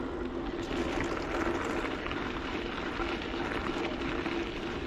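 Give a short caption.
Mountain bike rolling along a dirt bush trail: a continuous rumble and rattle of tyres on the ground and the bike's frame.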